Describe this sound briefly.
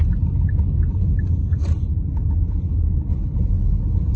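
Steady low rumble of a car driving along, heard from inside the cabin: road and engine noise.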